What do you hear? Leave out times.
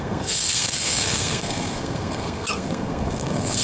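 Small wood campfire crackling with scattered sharp pops.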